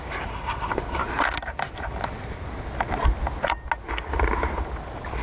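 Handling noise from a body-worn action camera being moved and adjusted: clothing rustling and scraping, with a few sharp clicks and knocks, the loudest about one and a half seconds in and about three and a half seconds in.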